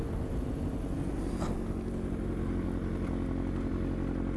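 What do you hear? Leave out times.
Motorcycle engine running loud and close at a steady pitch while the bike is ridden.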